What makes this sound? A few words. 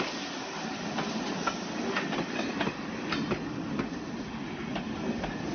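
steam train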